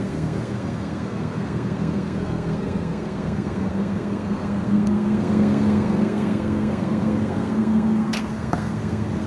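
Steady low drone of an engine or motor running, with an even pitch throughout. One short sharp click comes near the end, followed by a fainter tick.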